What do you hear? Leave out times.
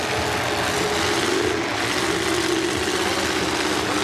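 Several demolition derby cars running and revving together, a loud steady mix of engine noise from unmuffled exhaust stacks.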